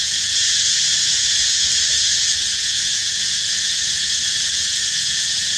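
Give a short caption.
Steady, high-pitched insect chorus droning without a break.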